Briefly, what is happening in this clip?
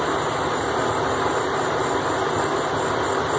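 Steady, even rushing noise like a running fan, holding one level throughout with no distinct knocks or clicks.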